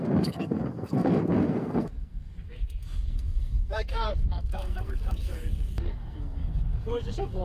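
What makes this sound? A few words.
bicycle tyres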